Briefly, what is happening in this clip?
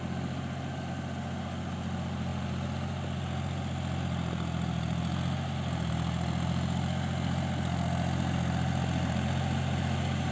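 Farm tractor's diesel engine running steadily under load as it pulls a rotavator through flooded mud.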